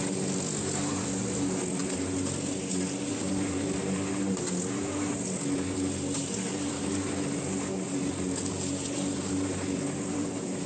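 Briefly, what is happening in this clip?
Walk-behind petrol lawn mower engine running steadily while cutting grass, a constant drone with small rises and dips in level as the mower is pushed.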